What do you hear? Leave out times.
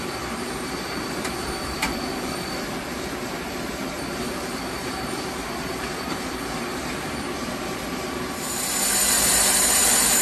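1995 Citizen M20 CNC Swiss-type lathe running through its machining cycle.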